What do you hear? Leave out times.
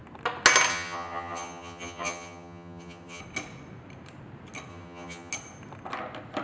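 Steel gearbox gears and brass synchro rings clinking and knocking against each other, the mainshaft and the steel bench as they are fitted onto a Ford Rocket four-speed gearbox mainshaft. The knocks come in irregular clusters, some with a short high metallic ring.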